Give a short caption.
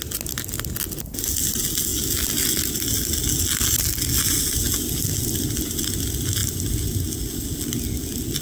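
Small wood campfire burning under a wire grill grate: scattered crackles and pops over a steady low rumble.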